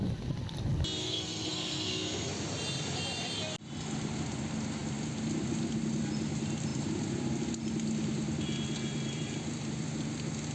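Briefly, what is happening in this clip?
Street sound of heavy rain and traffic on flooded city roads, in several clips cut together.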